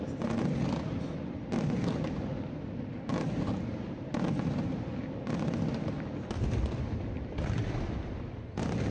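Daytime aerial fireworks shells bursting with loud bangs, about one a second, each trailing off into a low rumble.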